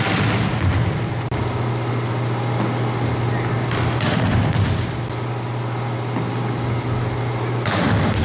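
Volleyball being struck in a reverberant gym: three sharp hits of the ball about four seconds apart, the last and loudest as the hitter spikes near the end, over a steady low hum.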